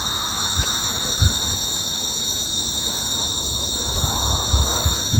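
Crickets chirping in a steady night chorus. Now and then a low thump cuts through, the loudest near the end.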